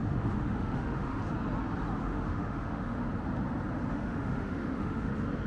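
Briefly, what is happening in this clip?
Steady city road traffic.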